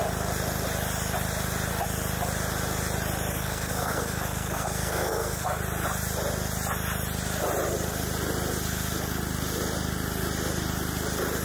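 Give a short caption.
Pressure washer running steadily: a constant low hum from its motor under the hiss of the water jet spraying across a car's molded floor carpet.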